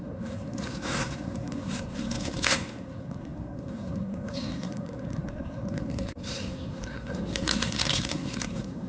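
Plastic film wrapper of a triangular onigiri rice ball being torn open and pulled off by hand, crinkling in bursts, loudest near the end.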